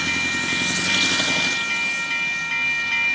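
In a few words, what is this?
crossing bell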